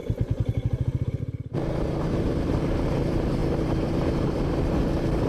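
Royal Enfield Meteor 350's single-cylinder engine thumping in a steady, even beat at low road speed. About one and a half seconds in, the sound changes abruptly to a louder steady engine drone with wind rush as the motorcycle rides at speed.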